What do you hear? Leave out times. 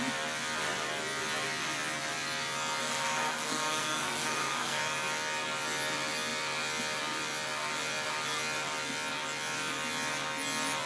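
Cordless pet clipper with a 5-in-1 blade running steadily, a constant electric hum with many overtones, as it shaves down a dog's matted coat.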